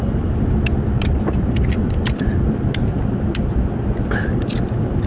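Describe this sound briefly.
Irregular light clicks and clinks of small screws, tools and plastic parts being handled while a robot leg is taken apart, over a steady low background hum.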